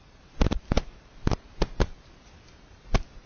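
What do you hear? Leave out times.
Computer mouse and keyboard clicking: about a dozen short, sharp clicks at uneven intervals as text is selected and copied.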